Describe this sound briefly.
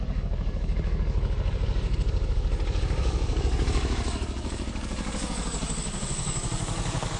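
Army CH-47 Chinook tandem-rotor helicopter flying low overhead.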